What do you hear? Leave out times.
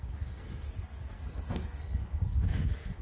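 Small birds chirping, a scattering of short high chirps, over a low, uneven rumble.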